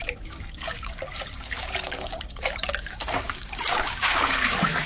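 Water trickling, dripping and splashing in a bucket as a freshly scaled fish is handled in it, with a louder rush of water about four seconds in.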